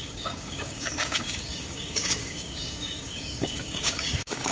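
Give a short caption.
Mustard-green leaves rustling and stems snapping as the plants are picked by hand, in a few separate crackles. Faint bird chirps in the background.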